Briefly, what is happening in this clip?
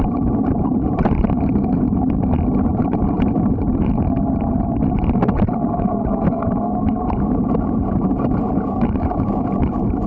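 Steady, loud droning rumble of a bicycle in motion on pavement and gravel, with a faint wavering hum over it.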